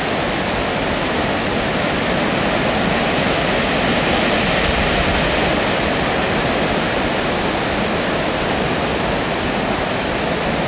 Soundscapes > Nature
2025 09 11 03h00 Foret dominale de Detain-Gergueil - Omni mode h2n Q4
Subject : Ambience recording of the Foret dominale de Detain-Gergueil using a zoom H2n in 4channel surround mode. Here combing the sounds into 2 channels in post. Date YMD : 2025 September 11 at 03:00 Location : Gergueil 21410 Bourgogne-Franche-Comte Côte-d'Or France Hardware : Zoom H2n. With a freezer bag to protect it against rain and a sock over it for a wind-cover. Mounted up a tree on a Small rig magic arm. Weather : Processing : Trimmed and normalised in Audacity, mixed the front L/R and back L/R into this "surround" recording. Notes : Tips : Multiple other recordings throughout the night.
Bourgogne, Bourgogne-Franche-Comte, country-side, countryside, H2n, late-night, outdoor, Zoom